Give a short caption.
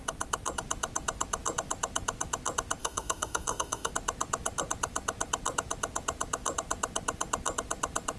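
Grand Seiko T0 Constant-force Tourbillon hand-wound movement ticking at 28,800 vibrations per hour, a quick even run of beats.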